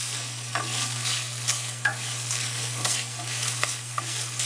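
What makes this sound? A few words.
frying meat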